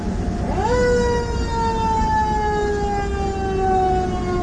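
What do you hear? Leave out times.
Fire engine's mechanical Q siren, heard from inside the cab over the engine and road rumble.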